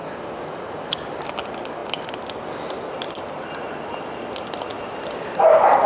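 A few faint scattered clicks over a low background, then a sudden loud, harsh animal call about five and a half seconds in.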